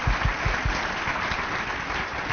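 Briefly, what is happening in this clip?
A large audience applauding.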